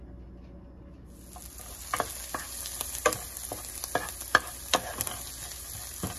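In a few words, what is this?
frying onions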